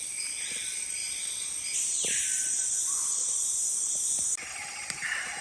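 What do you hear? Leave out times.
A small striped poison frog calling.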